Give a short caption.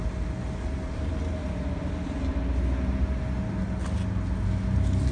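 City transit bus engine running as the bus creeps up to the stop, its low rumble growing louder.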